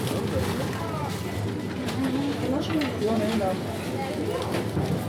Recordist: Saso Puckovski
Description: Close to the supermarket entrance. People in line talking, scanning sounds and groceries being bagged. Recorded with ZOOM H2N Handy Recorder.